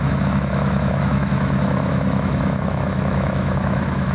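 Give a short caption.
Boeing B-17 Flying Fortress's Wright R-1820 Cyclone nine-cylinder radial engines running at a steady idle.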